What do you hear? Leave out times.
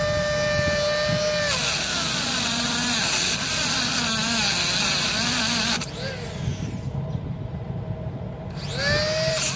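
Handheld rotary tool with an abrasive cut-off wheel cutting into the steel plier jaws of a multitool: a high motor whine that repeatedly dips in pitch and recovers, over a gritty grinding hiss.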